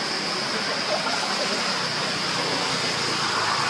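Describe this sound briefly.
Steady chorus of forest insects: a continuous high-pitched buzz over a soft background hiss.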